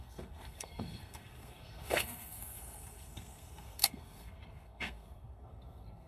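A cast with a spinning rod: a swish about one and a half seconds in, with line hissing off the spool, then two sharp clicks from the spinning reel about a second apart.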